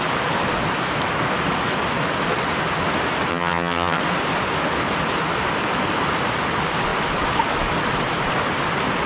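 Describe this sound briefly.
Small mountain headwater stream cascading over rocks into a pool: a steady rush of running water.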